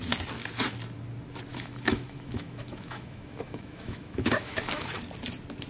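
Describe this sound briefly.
Clear packing tape and a paper-backed FRAGILE sticker being peeled and torn off a cardboard box, in irregular crackling rips and clicks.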